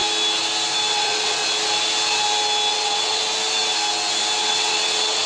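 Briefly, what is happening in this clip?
Long-reach drywall sander running steadily while sanding a wall, together with the dust extractor drawing through its hose.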